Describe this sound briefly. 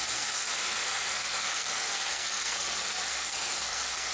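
Tiny kachki fish dropped into hot oil in a non-stick kadai, setting off a loud deep-frying sizzle that starts suddenly and dies down slowly.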